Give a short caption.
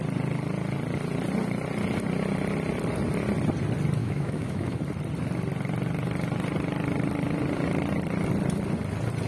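Small motorcycle engine running while riding along a rough dirt road, its note rising and falling a few times with the throttle. A steady rush of road and wind noise runs underneath.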